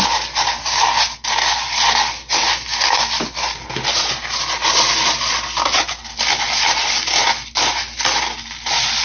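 Crushed glass being stirred with a wooden stir stick in a plastic cup while alcohol ink is mixed in to colour it: a continuous gritty scraping with irregular small clicks.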